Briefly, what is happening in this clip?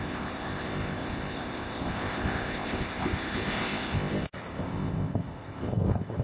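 Strong wind buffeting the microphone over heavy surf breaking on the rocky coast.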